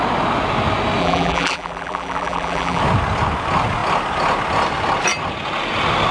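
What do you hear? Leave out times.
John Deere 4440's turbocharged six-cylinder diesel engine running steadily as the tractor moves.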